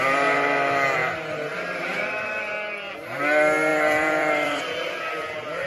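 Sheep bleating: several long calls from more than one animal, overlapping one another.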